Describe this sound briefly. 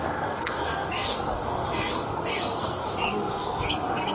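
Small birds chirping over and over in short, quick notes.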